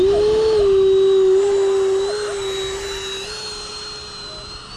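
Electric ducted fan of an E-flite Habu 70mm RC jet spooling up to a steady high whine, then fading over the last few seconds as the jet rolls away across the grass.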